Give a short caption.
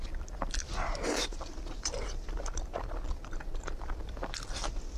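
Close-miked eating of braised beef tendon in chili sauce: irregular wet bites and chewing of the gelatinous tendon, with several louder bites spread through.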